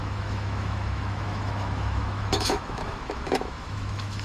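A steady low hum with a few sharp clinks of dishes near the middle. The hum drops away for about a second just after the clinks.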